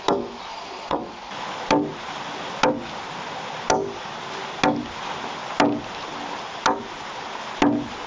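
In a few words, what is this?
axe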